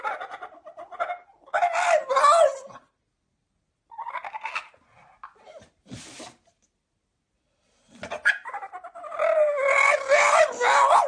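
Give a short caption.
A dog vocalizing in drawn-out, wavering howl-like yowls, in several bouts with short gaps.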